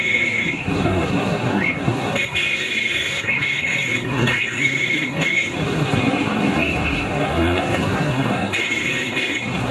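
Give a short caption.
Busy street traffic of motorcycles and cars, with vehicle horns honking in several clusters of short blasts over a steady bed of engine noise and people's voices.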